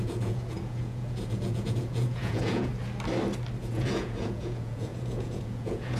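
Pencil scratching on a wooden carving blank as guide lines are drawn: a few short strokes, the loudest about two and a half seconds in and another just after, over a steady low hum.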